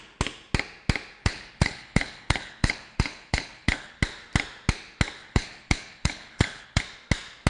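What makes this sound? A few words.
hammer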